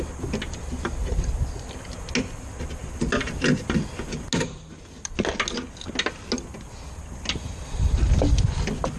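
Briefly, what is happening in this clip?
Irregular clicks, knocks and rattles of plastic wiring connectors and window-regulator parts being handled inside a car door.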